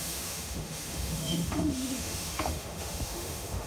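1913 American steam locomotive pulling away slowly, its exhaust steam hissing in a beat of about one chuff a second, with a low rumble and a few knocks from the train.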